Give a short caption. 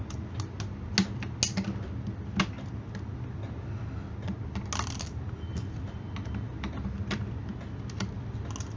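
Irregular clicks, taps and knocks of hands handling a cardboard box and a plastic toy piggy-bank safe.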